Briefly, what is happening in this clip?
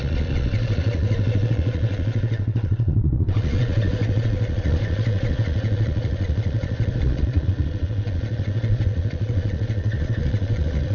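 Dirt bike engine idling steadily, a low even hum.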